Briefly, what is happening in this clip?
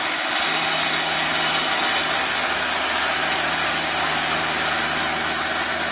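TimberKing 2000 band sawmill running steadily, its bandsaw blade sawing lengthwise through a cant of blue quandong (Elaeocarpus grandis) over the engine's drone.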